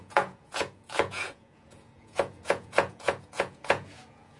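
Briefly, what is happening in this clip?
Wide-bladed kitchen knife chopping a red onion on a wooden cutting board.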